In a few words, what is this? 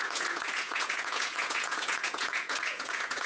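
applause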